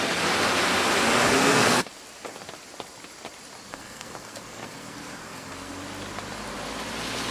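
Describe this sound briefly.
Rain pattering steadily on a wet road, with an Ashok Leyland bus's diesel engine drawing close.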